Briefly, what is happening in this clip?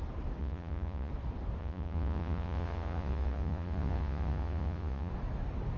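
Steady outdoor rumble of wind on the microphone and traffic.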